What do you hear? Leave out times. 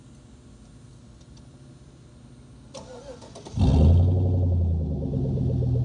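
GMC Yukon V8 with its muffler cut off is started: a few faint clicks.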